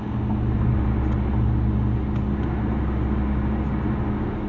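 Car driving, heard inside the cabin: a steady low engine hum with road and tyre noise.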